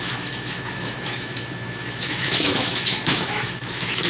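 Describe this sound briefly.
A Shih Tzu and a Lhasa Apso play-wrestling on a wooden parquet floor: scattered clicks and scuffles of claws and paws on the wood as they grapple.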